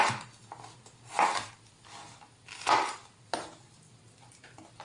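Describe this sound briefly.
Chef's knife chopping red bell pepper on a wooden cutting board.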